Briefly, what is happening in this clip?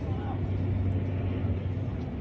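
Steady low hum and rumble of outdoor city noise with faint, indistinct voices.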